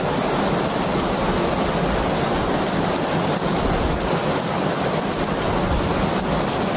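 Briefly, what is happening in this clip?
Steady rain, an even hiss with no breaks.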